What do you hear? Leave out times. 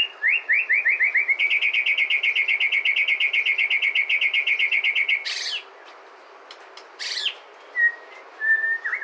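White-rumped shama (Sumatran murai batu) singing: a varied run of loud, clear whistles, arched and sweeping notes and quick rising phrases.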